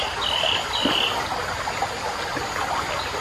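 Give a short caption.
Steady rush of a forest stream under a constant high insect drone.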